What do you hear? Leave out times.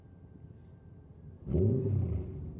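Car engine with a custom exhaust revved in repeated quick blips, each rising and falling in pitch, with a short lull between two groups of revs.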